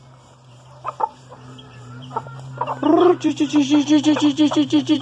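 Chickens clucking: a few soft clucks, then about three seconds in one bird breaks into a loud, fast run of clucks, about five a second, that keeps going.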